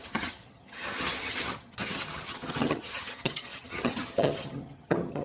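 Polystyrene foam packing insert being worked loose and lifted out of a cardboard printer box: a run of irregular scraping and rubbing of foam against cardboard, with knocks and a few short squeaks.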